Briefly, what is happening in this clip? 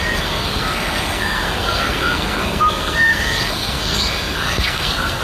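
Dawn chorus of several birds giving short, scattered chirps and calls, faint over a steady background hiss.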